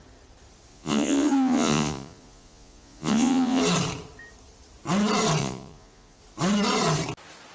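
Male lion roaring: the end of one roar, then four more long roars about two seconds apart, each rising then falling in pitch.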